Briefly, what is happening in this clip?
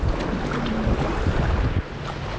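Sea kayak paddled through choppy water: water lapping and splashing around the hull and paddle blades, with wind rumbling on the microphone.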